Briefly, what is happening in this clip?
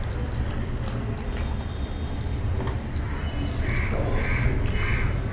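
Fingers mixing rice and kadhi on a steel plate, with small clicks and squishing.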